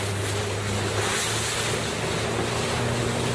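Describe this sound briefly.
Wind buffeting the microphone over rushing water, with a boat engine running underneath.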